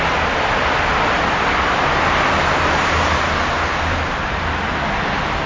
under a railroad flyover over Hetmanska str.
14 November 2010, 11:47